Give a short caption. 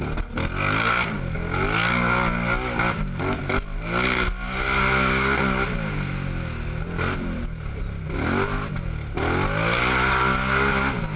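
Race ATV's engine under hard throttle, its pitch climbing and dropping again and again with throttle and gear changes.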